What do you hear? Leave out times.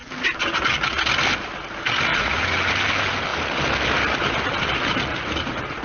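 Vintage propeller aircraft engine being started.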